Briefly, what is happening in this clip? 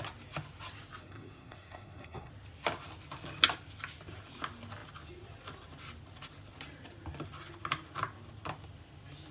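Handling noise from a leather phone case and a cardboard box tray: scattered taps, clicks and light scraping as the case is fitted into its compartment, with a few sharper knocks.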